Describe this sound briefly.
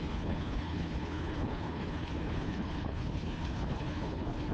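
Motolux MTX 125 motorcycle engine running at road speed under steady wind noise and wet-road hiss.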